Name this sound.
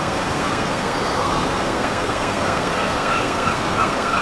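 bird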